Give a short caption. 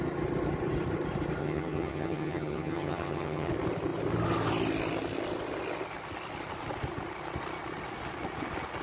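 Engine and road noise of a moving vehicle, heard from on board: a steady low engine hum that swells and eases slightly as it drives.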